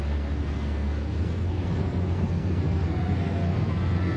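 Harbour ferry's diesel engines running with a steady low rumble over churning propeller wash at the stern; the low engine note changes about a second in as the ferry manoeuvres in beside a wharf.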